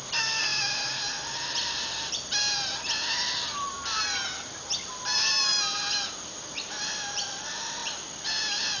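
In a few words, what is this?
cuckoo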